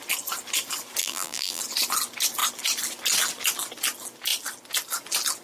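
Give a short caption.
A person eating close to the microphone: many quick, irregular wet chewing smacks and mouth clicks.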